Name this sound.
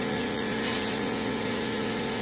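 steel plate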